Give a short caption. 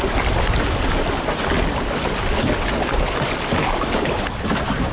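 Water washing along the hull of a small sailing dinghy under way, with irregular small slaps and splashes of chop against the bow.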